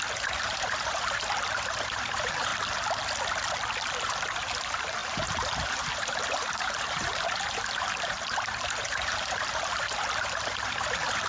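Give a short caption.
Aquarium water trickling and splashing steadily. A few faint low bumps come and go.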